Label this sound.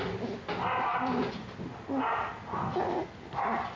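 puppy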